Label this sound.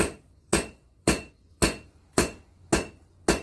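hammer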